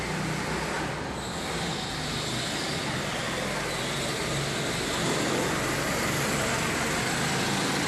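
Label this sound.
go-kart engine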